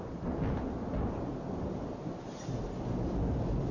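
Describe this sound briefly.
Thunderstorm.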